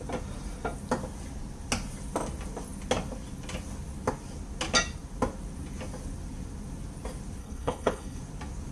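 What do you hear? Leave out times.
Wooden spatula stirring cashew nuts frying in ghee in a frying pan: irregular knocks and scrapes of the spatula and nuts against the pan, over a low steady hum.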